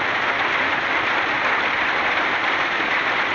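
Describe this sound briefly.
Heavy hail, stones about 1.5 to 2.5 cm across, falling with rain.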